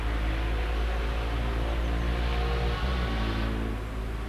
Scarborough, UK - motorcycle road racing 2012 ...
125-400cc practice two stroke/four stroke machines ... Ian Watson Spring Cup ... Olivers Mount ... Scarborough ... binaural dummy head recording ... grey breezy day ...